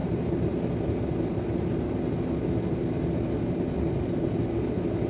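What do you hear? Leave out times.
Air-conditioning condensing unit with Copeland scroll compressors and condenser fan running: a steady, even mechanical drone. The system is being charged with refrigerant after running low on Freon.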